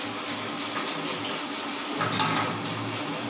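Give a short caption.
Electric stand mixer running steadily with a low motor hum while whipping cream.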